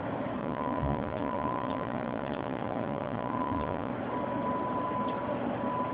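Steady background hiss with a thin high-pitched whine that switches on and off every second or so, and a few faint clicks.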